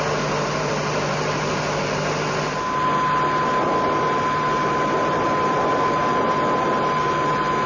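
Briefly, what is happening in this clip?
Ground power unit's engine running steadily, with a low hum and a steady high whine.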